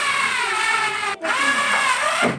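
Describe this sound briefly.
Cordless electric screwdriver driving mounting screws into the ceiling.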